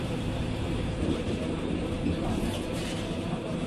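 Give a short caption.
Ikarus 280 articulated bus under way, heard from inside the passenger cabin: Rába D10 diesel engine, ZF 4HP 500 automatic gearbox and road noise running steadily.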